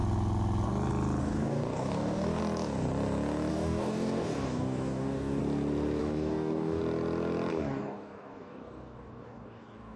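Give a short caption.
2022 Dodge Durango SRT's 6.4-litre Hemi V8 on its stock exhaust making full-throttle launches. The revs climb hard, and upshifts drop the pitch several times as it pulls away.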